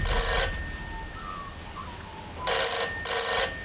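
Old rotary telephone's bell ringing in a double ring-ring, twice: one pair at the start and another about three seconds in. A low boom fades away under the first second.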